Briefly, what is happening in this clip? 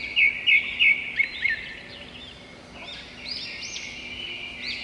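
Birds chirping.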